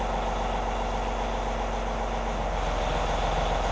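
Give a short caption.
John Deere compact tractor's engine running steadily while the front loader is worked up and down, its note shifting a few times as the loader hydraulics take load.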